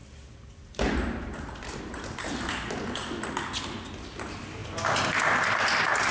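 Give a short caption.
Table tennis ball clicking on bats and table during a rally.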